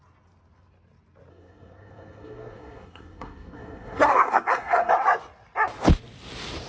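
Dogs growling low, rising in level, then a rapid run of snarling barks and several loud, sharp barks in the last couple of seconds.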